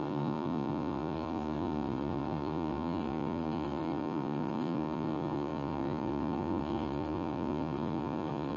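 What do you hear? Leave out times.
Steady cabin noise of a Boeing 737-700 in flight: the CFM56 engines' even hum with several held tones over a constant rush of airflow.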